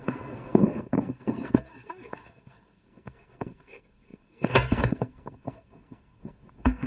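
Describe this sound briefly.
A man's voice in short, irregular bursts, laughing and talking without clear words.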